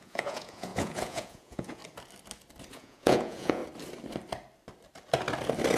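Cardboard shipping box being opened by hand: packing tape pulling and tearing and the cardboard flaps scraping and rustling, in irregular bursts, the loudest about three seconds in and again near the end.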